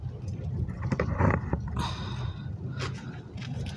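Scattered light knocks and a brief scrape of hand tools being moved and set down on pavement, with no clear hammer strike.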